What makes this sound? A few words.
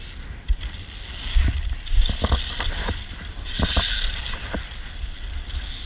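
skis on snow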